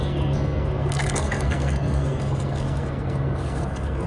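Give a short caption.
Outdoor riverbank ambience with birds chirping faintly throughout.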